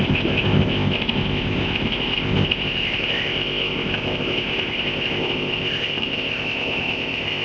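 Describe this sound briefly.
Small motorcycle engines running steadily at road speed, with a steady high-pitched whine over the engine noise.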